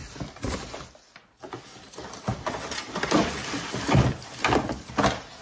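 Handling noise as artificial floral stems and picks are taken out of a box and moved about: irregular rustling and scraping with several dull thumps, the loudest about four seconds in.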